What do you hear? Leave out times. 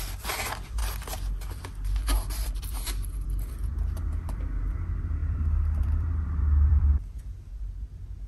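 Plastic packaging crinkling and tearing, with many scattered small clicks and taps.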